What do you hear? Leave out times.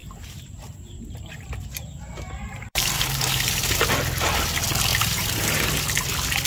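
Running water pouring and splashing over raw pork ribs as hands rinse them, falling onto concrete and into a plastic tub.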